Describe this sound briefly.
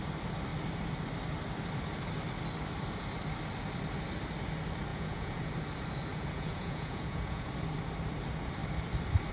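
Steady low rumble of a diesel train's engine, with insects buzzing in a steady high drone.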